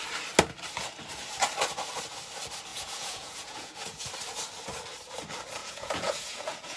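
Packaging paper rustling and crinkling as a rolled canvas print is handled and unrolled, with a sharp tap about half a second in and smaller knocks after.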